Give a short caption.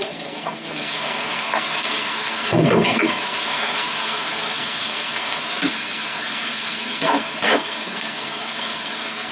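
Tempeh and seafood stir-frying in a frying pan: a steady sizzle.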